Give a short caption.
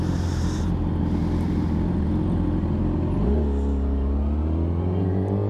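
Yamaha R6 sport bike's inline-four engine on the move, with wind noise.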